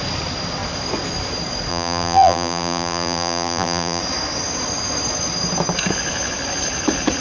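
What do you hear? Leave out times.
A steady high-pitched drone of forest insects.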